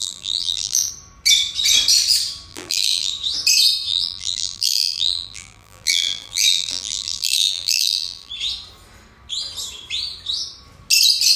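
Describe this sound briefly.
Two peach-faced lovebirds chirping and chattering.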